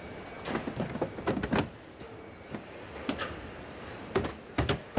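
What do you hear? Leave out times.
Car assembly-line machinery.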